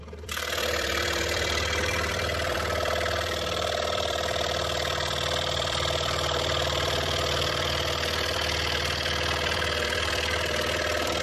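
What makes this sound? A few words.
scroll saw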